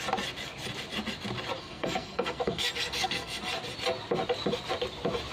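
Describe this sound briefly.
Machete blade scraping the green outer skin off a bamboo culm in quick, repeated strokes, a continuous scraping of steel on hard bamboo that goes on without a break.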